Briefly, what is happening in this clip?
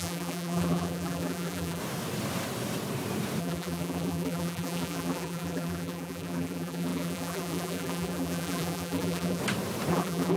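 Gale-force wind and breaking seas heard from inside a sailing yacht's enclosed pilothouse in 30–50 knot conditions.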